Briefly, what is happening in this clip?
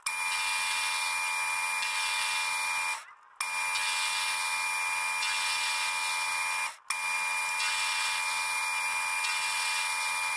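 Metal lathe running while a twist drill in the tailstock chuck bores into a workpiece spinning in a four-jaw chuck: a steady machine buzz with a thin high tone.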